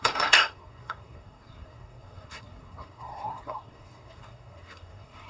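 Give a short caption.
Chickens clucking.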